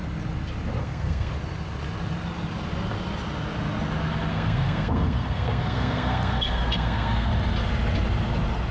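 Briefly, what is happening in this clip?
John Deere tractor engine running under hydraulic load while a high-tip silage trailer lifts and tips a load of chopped maize.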